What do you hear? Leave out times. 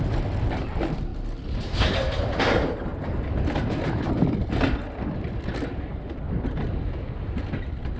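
Pipe Mountain Coaster's alpine coaster sled running along its rails: a steady rumble with scattered clacks and rattles.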